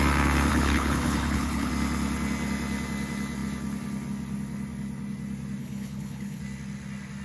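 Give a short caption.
Excalibur light aircraft's engine and propeller running under power as the plane rolls away down the airstrip, its sound fading steadily with distance.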